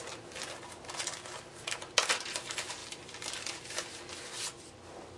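Packaging being handled, rustling and crinkling in irregular crackles, with the sharpest crackle about two seconds in.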